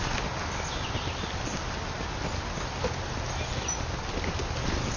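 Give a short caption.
Downy woodpecker pecking at a suet cake in a wire cage feeder: faint, irregular taps, with a few faint, short, high chirps from other birds.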